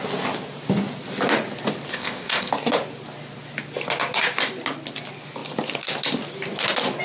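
Letter tiles being picked up and set down on a board: a run of irregular sharp clicks and taps, with some rustling.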